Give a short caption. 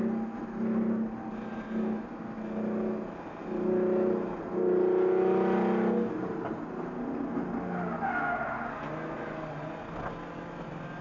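Race car engine heard from inside the cockpit at speed on a circuit.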